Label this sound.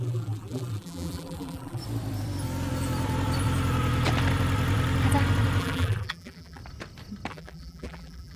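rumble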